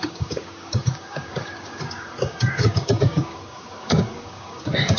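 Computer keyboard typing: faint, irregular keystrokes, one louder than the rest about three and a half seconds in.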